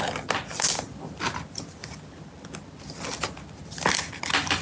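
Brief, faint rustles and crinkles of trading cards and a foil pack wrapper being handled, with a sharper crackle about a second in and a short cluster of crackles about four seconds in.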